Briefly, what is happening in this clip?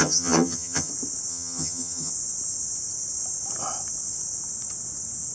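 Insects chirring steadily in an even, high-pitched drone.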